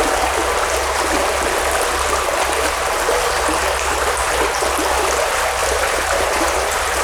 Lithuania, Radeikiai, river in the tube
small river in the tube under the road. some low tones heard - its traffic of distant magistral road